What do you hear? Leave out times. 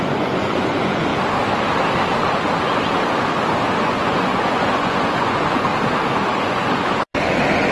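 A fast, swollen river rushing over rocks, a steady wash of water noise.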